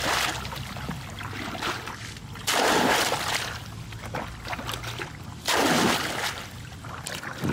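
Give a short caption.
Muddy pond water being bailed with a plastic bucket.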